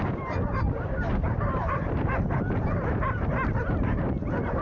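A dog yipping and whining in many short, high yelps in quick succession: a dog held back by its collar, straining to join a chase.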